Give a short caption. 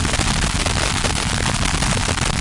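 Loud, steady static hiss close to full volume, even and unbroken throughout, with no voice or other sound heard through it.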